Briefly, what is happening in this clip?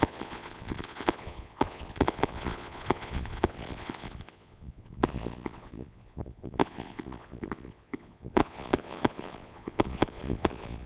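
Firework cakes firing a fast, continuous volley of aerial shots, a string of sharp bangs as shells launch and burst overhead.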